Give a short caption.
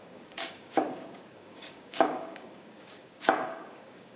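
Cleaver slicing an onion on a wooden chopping block.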